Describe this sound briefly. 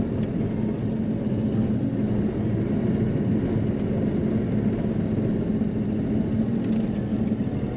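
Bobcat E42 mini excavator's diesel engine running steadily under work, heard from inside the operator's cab.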